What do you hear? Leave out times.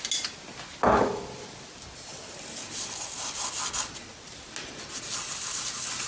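Small hand tools scratching and rubbing on a watch's metal parts at a workbench, with scattered light ticks.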